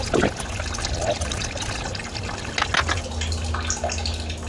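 Engine coolant trickling and dripping as the radiator drains, with a few sharp clicks and knocks, once early on and twice near three seconds in, from work on the upper radiator hose.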